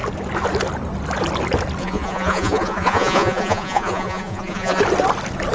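Stand-up paddle strokes in lake water: the blade dips and pulls, giving splashing and trickling, with a few strokes a couple of seconds apart.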